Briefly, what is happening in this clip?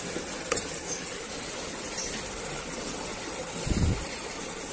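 Steady rushing hiss of flowing stream water.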